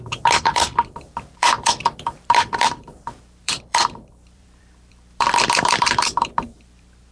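Typing on a computer keyboard: rapid clicking in several short runs with pauses between, stopping about a second before the end.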